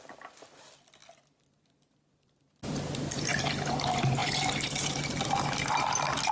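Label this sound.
liquid pouring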